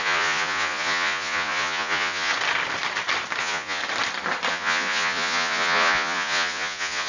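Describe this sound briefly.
Bubble wrap popping under the wheels of an electric wheelchair rolling over it: a dense, rapid crackle of pops, sounding like fireworks.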